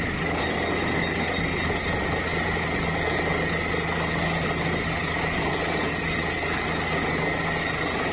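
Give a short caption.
Truck-mounted borewell drilling rig.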